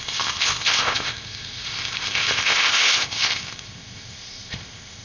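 Crinkling and rustling of a mattress pad being handled and fitted into place, loudest about three seconds in, then dying away, with one light tap near the end.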